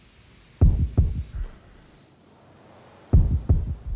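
Deep, dull thuds in two runs of three, the thuds about 0.4 s apart and the second run starting about two and a half seconds after the first.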